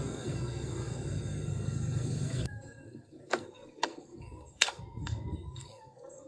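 A steady low hum that cuts off abruptly about two and a half seconds in, followed by a few sharp plastic clicks and knocks as a pressure washer's trigger gun housing and lance are fitted together by hand.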